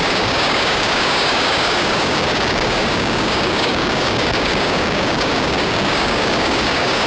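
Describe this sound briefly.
Edge Marine Velocity LS 21-foot jet boat running at speed, heard from on board as a loud, steady rush of engine, water and wind buffeting the microphone.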